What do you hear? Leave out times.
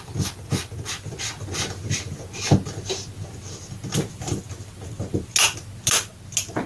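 Brass lamp socket shell being twisted and seated on its cap by hand: a run of small metal clicks and scrapes.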